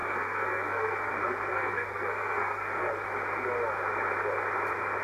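Single-sideband receive audio from an Icom IC-7200 transceiver on 20 metres: a band-limited hiss with a weak, barely readable voice buried in it, the distant station answering through noise and splatter. A steady low hum runs underneath.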